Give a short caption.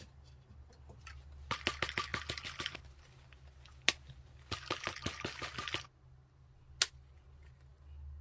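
Tabletop handling sounds while packing small fabric card wallets.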